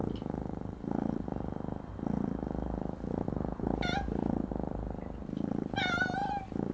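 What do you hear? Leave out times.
A cat purring steadily.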